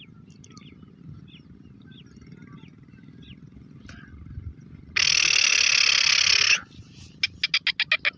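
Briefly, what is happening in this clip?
Black francolin calling from its cage.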